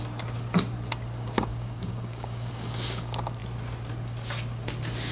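Small clicks and soft rustling as an RG6 coaxial cable with its F-connector is handled and seated in a plastic compression crimp tool, with two sharper clicks about a second and one and a half seconds in. A steady low hum runs underneath.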